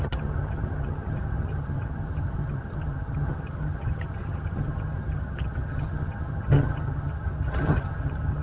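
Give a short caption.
Car driving along a road: steady low rumble of engine and tyres, with faint scattered ticks.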